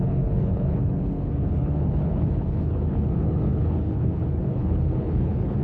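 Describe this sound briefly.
Car engine running under load, heard inside the cabin with heavy road and wind noise.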